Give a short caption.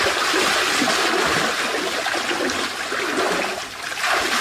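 Water pouring steadily into a shallow pool from a slide chute, with splashing and sloshing as people move and wade through the water.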